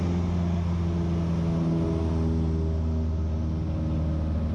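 The piston engine and propeller of a single-engine light aircraft, heard inside the cabin as a loud, steady drone. A few higher tones join it in the middle as the aircraft manoeuvres.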